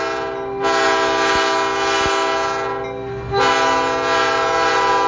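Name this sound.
train horn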